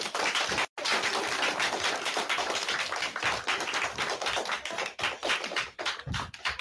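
Audience clapping. The claps are dense at first and thin out toward the end, with a momentary dropout about a second in.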